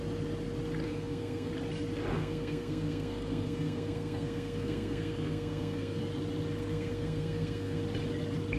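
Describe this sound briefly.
Eating with the fingers: faint scattered smacks and clicks of chewing and picking at chicken and rice, over a steady electrical hum.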